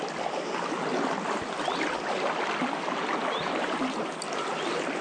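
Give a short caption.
Shallow river flowing over gravel and stones: a steady rushing of water.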